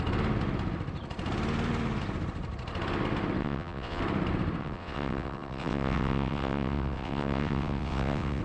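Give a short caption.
Briggs & Stratton Quantum single-cylinder engine on a Craftsman 21-inch push mower catching on the first pull and running roughly.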